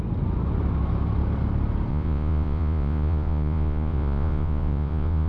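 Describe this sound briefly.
Suzuki Smash 110 motorcycle's single-cylinder four-stroke engine running at road speed, its note shifting up and down a few times with the throttle, over a steady hiss of wind and traffic.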